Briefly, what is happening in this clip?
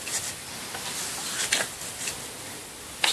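Pages of a hardcover comic book being turned by hand: faint rustling and swishing paper, with short crisp flicks several times as pages go over.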